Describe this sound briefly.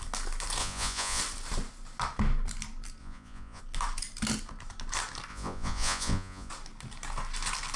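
A sealed box of Upper Deck hockey cards being unwrapped: plastic shrink-wrap tearing and crinkling, the cardboard box handled and opened, and foil card packs rustling as they are lifted out.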